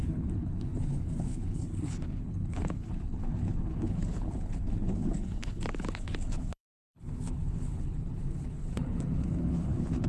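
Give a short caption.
Steady low rumble of a car driving, road and engine noise heard from inside the car, with a few faint clicks.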